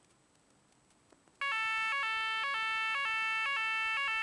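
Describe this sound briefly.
YODalarm fire alarm sounder switched on with a newly selected tone from its dip switches.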